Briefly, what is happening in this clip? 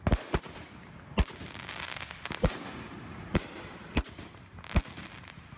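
Consumer aerial firework cakes firing a finale barrage.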